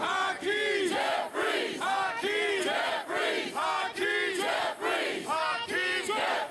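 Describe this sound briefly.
Crowd of supporters chanting in unison, a short shout repeated over and over in a steady rhythm.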